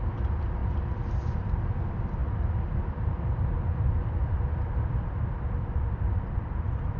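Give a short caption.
A cast with a spinning rod and reel.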